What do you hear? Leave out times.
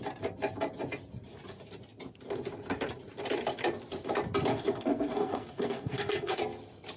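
Rapid clicking, rattling and scratching of metal parts being handled and pulled out of a scrap microwave, in two stretches.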